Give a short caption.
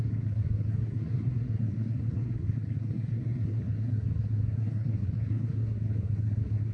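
Porsche 964's air-cooled flat-six idling steadily, its exhaust running through a Fabspeed cup pipe (primary muffler bypass) and a Dansk G-pipe.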